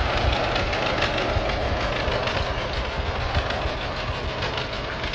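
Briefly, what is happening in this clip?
1957 Ford tractor's engine running as the tractor drives off, a steady rumble that grows gradually fainter as it pulls away.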